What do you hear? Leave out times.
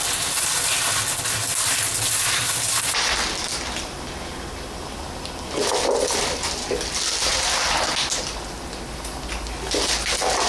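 Plastic-gloved hands tossing and squeezing fresh young cabbage leaves with chili seasoning in a stainless steel bowl: crisp rustling and crunching of the leaves.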